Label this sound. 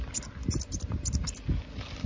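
katydid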